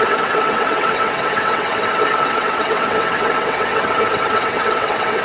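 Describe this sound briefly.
A 1K62 screw-cutting lathe running steadily with its chuck spinning while a cutting tool turns a small pin-shaped part. It gives an even mechanical whir with a steady high whine.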